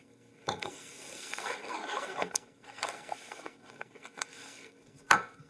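Objects being handled at close range: a click, then a couple of seconds of rustling and crinkling, scattered light clicks, and one sharp knock about five seconds in.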